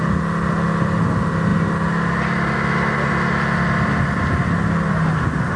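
Truck-mounted crane's engine running steadily while it holds a lifted beam, a continuous even drone.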